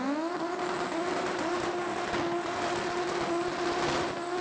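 Turbocharged five-cylinder engine of an Audi S2 drag car revving up and held at a steady high pitch for about four and a half seconds, as in a burnout, then falling away at the very end.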